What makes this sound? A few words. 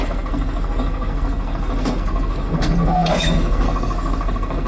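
tractor engine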